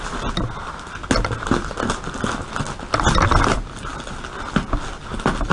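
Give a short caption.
Plastic film and brown packing tape around a parcel crinkling and tearing as it is pulled open by hand, with irregular rustles and scattered small knocks.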